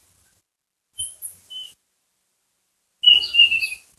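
A bird calling: two faint short chirps, then a louder call near the end that falls slightly in pitch.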